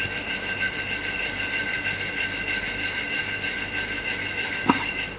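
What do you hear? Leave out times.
Whole dry spices being dry-roasted in a steel pan and shaken and tossed: a steady scraping rasp.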